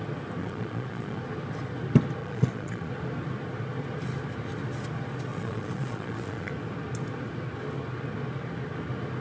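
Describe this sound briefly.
Small sharp clicks and knocks of metal carburetor parts being handled and fitted.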